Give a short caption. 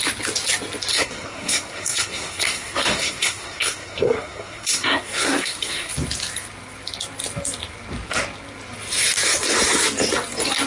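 Mouth sounds of eating spicy noodles, picked up by a clip-on microphone: wet chewing and lip smacking in irregular clicks.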